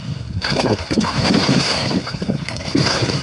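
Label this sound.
fish splashing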